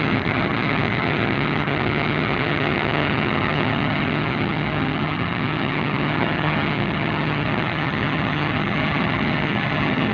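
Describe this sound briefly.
Hitachi crawler excavator's diesel engine running steadily under load as the machine drags itself forward out of mud with its bucket.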